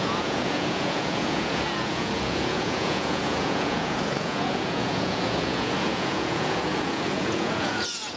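Several go-kart engines running together on an indoor track inside a large metal building, a dense steady noise that dips briefly near the end.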